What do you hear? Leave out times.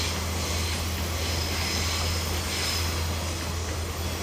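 Diesel train running past, its engine droning low and steady.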